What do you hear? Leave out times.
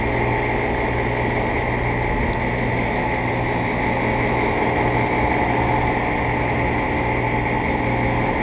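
Payne heat pump outdoor unit running: a steady hum from the condenser fan and compressor.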